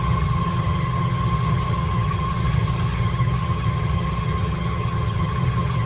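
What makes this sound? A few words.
motorcycle engine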